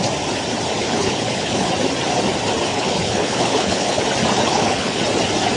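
Shallow mountain stream running over rocks, a steady rushing of water.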